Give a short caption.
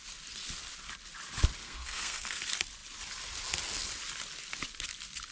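Rustling and crackling of grass, dry leaves and soil as a mushroom is dug out from under a log with a small knife and pulled free.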